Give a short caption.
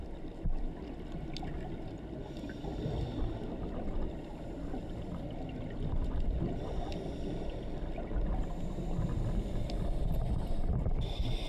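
Scuba diver breathing through a regulator, heard through an underwater camera housing: hissing inhalations several times, with low bubbling and rumbling of exhaled air between them.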